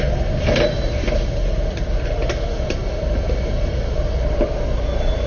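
Handling of a plastic alarm clock's casing: scattered light clicks and knocks, several in the first three seconds, over a steady low hum.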